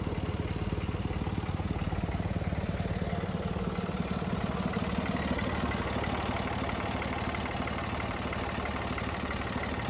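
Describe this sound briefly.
Kubota M1-55 tractor's three-cylinder diesel engine idling steadily. Its beat is a little harsh, the typical running sound of a three-cylinder engine.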